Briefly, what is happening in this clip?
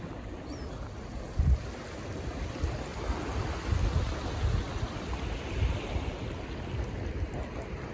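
Small waves breaking and washing up a pebble beach in a steady rush of surf.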